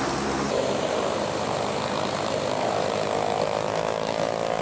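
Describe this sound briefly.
Propeller biplanes' piston engines running on the ground, edited together.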